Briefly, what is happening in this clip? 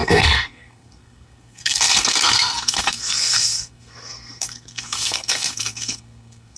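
Crunching and tearing of hard-fried fish being broken apart by hand and chewed, in irregular bursts with sharp clicks between.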